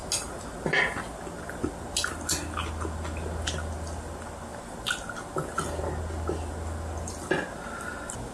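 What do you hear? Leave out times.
People eating braised pork back ribs: chewing and sucking at the meat, with scattered clicks of chopsticks and spoons against bowls. A low steady hum runs underneath.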